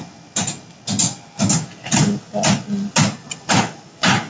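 Newborn kittens suckling at the mother cat's teats: a rhythmic run of short wet smacking clicks, about two a second.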